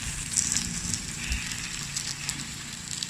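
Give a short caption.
Takoyaki batter sizzling and crackling in the cups of an electric takoyaki grill, with light scrapes and clicks as a wooden skewer turns the balls.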